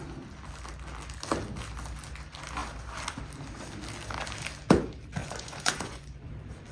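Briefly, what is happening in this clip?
Plastic package wrapping being crinkled and torn open by hand, in irregular crackles and short sharp rips.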